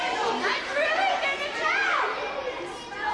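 Children and adults talking over one another in a school gym. One voice rises and falls sharply in pitch about two seconds in.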